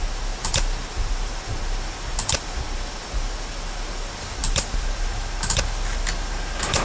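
Computer mouse clicking: about five short, sharp clicks spaced a second or two apart, some doubled as the button is pressed and released.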